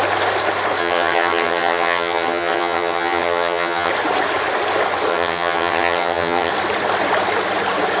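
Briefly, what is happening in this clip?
Shallow, rocky brook rushing and babbling steadily over stones.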